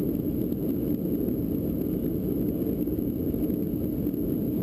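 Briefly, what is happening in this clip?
Steady low rumble inside the cabin of a Boeing 737 airliner climbing after take-off: engine and airflow noise, even and unchanging.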